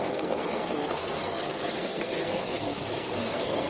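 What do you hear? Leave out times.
Model railway locomotive running on its layout track, a steady mechanical whirring and rattling from its small electric motor, gears and wheels.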